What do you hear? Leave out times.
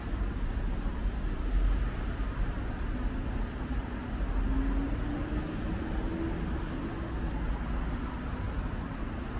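City street traffic: a continuous low rumble of passing cars and other motor vehicles.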